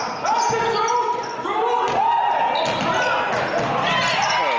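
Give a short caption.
Basketball being dribbled on a hardwood gym floor during a game, repeated sharp bounces that echo in a large gym, over a steady run of voices.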